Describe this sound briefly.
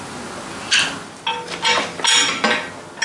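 A grease gun being handled and fitted to a grease fitting on a sickle-bar mower head.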